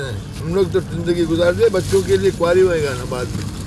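A man speaking: a fisherman talking in a conversational voice.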